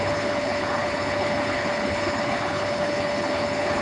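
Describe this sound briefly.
Vax Platinum Power Max vacuum cleaner running steadily: a continuous rush of air with a steady mid-pitched whine from the motor.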